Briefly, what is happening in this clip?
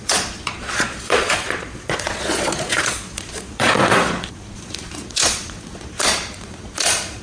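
Pink slime studded with small beads and glitter being kneaded, poked and stretched by hand. It gives irregular wet pops and clicks as trapped air bursts, with crackly stretches in between.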